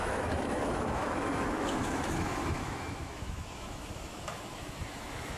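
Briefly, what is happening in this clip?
A passing vehicle.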